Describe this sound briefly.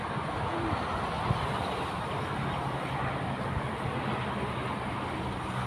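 Steady road traffic noise.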